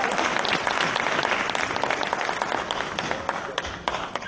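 Audience applauding: many people clapping irregularly, with some sharp close claps, thinning out and dying away near the end.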